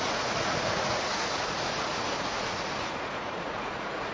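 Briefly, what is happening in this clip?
Ocean surf breaking on the beach in a steady wash that swells and eases, with wind on the microphone.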